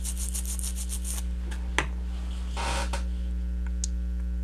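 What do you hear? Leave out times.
Steady electrical mains hum.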